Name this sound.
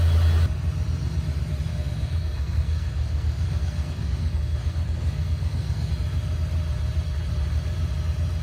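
car engine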